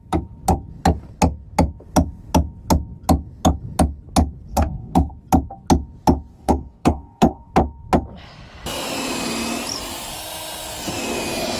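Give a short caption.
Power tools working wood.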